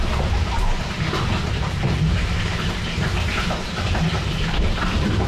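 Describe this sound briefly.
Oil sizzling steadily as fish fries in a wok on a gas stove.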